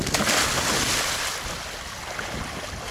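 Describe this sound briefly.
Wind buffeting the microphone, with water splashing as a black Labrador wades and swims out through shallow water.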